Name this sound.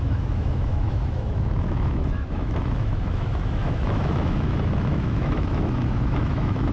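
vehicle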